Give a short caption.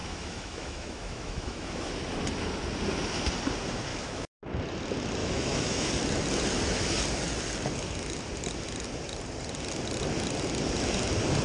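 Sea surf breaking and washing over shoreline rocks, with wind buffeting the microphone.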